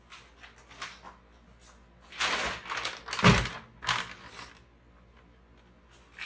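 Groceries being rummaged through and lifted out: a few light taps, a rustle about two and a half seconds in, then a solid knock about three and a half seconds in, with a couple more clicks near the end.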